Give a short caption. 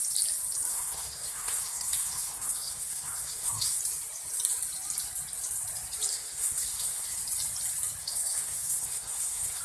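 Rava- and rice-flour-coated surmai (kingfish) slices shallow-frying in oil on a cast-iron tawa: a steady hissing sizzle with small crackles throughout, as pieces are laid into the hot oil one by one.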